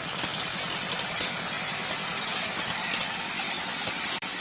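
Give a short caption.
Diesel engine driving an organic-fertilizer grinding machine, running steadily while compost is fed through the grinder.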